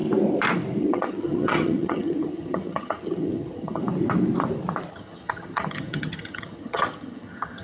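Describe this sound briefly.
Slime-making handling noise: irregular sharp clicks and taps of hard objects against a glass tabletop and a bowl, about a dozen.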